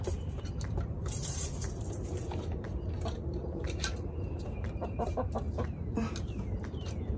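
Backyard hens pecking, a scatter of small sharp clicks, with a few short clucks about four to six seconds in.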